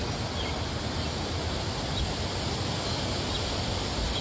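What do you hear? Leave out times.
Outdoor ambience.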